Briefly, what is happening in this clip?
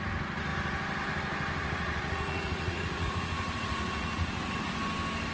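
Crane truck's engine running steadily while it lifts a load.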